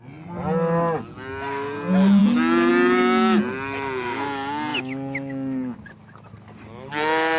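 A herd of cattle mooing: several long, drawn-out moos, some overlapping, one after another, with a short lull about six seconds in before another moo starts near the end.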